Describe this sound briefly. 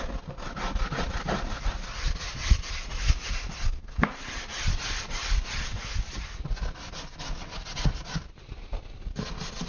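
Hand sanding of a resin-coated sink mould insert with a 320-grit sanding pad: scratchy rubbing in quick back-and-forth strokes, with a few short pauses.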